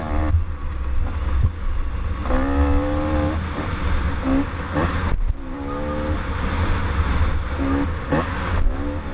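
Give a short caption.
ATV engine revving up and easing off again and again as the quad is ridden over a dirt trail, with a heavy rumble of wind and bumps on the microphone.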